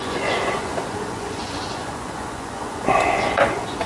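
Mostly quiet workshop room tone. About three seconds in comes a brief murmured voice sound, then a single sharp click.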